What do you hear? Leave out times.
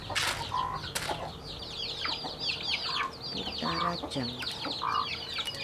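Dried black-eyed peas being winnowed on a woven bamboo tray.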